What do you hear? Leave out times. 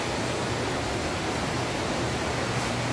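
Steady, even running noise of the toy-train layout and its motorized model roller coaster, with a low steady hum under it.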